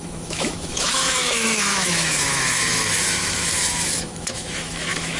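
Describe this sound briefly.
Baitcasting reel's spool whirring during a cast with a big lure.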